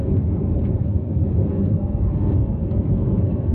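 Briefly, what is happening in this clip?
Passenger jet's cabin noise on the take-off roll: the engines running at high thrust with a steady hum over a loud, deep rumble from the wheels on the runway.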